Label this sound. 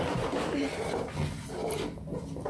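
plate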